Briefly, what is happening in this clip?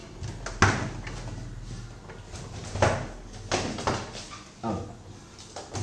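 Rubber magnetic door gasket being pulled out of a refrigerator door's retaining channel: a series of sharp knocks and scrapes against the door.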